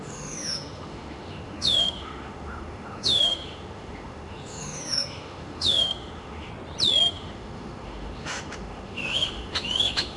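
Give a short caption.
Juvenile bald eagle calling.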